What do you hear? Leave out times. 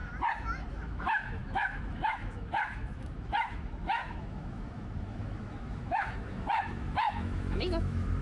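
Domestic white ducks quacking.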